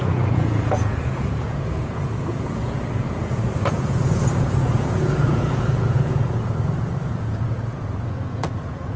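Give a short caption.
Road traffic running steadily.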